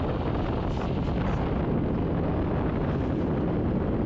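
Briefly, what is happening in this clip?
Steady wind noise buffeting the microphone while riding a moving scooter, with the ride's rumble underneath.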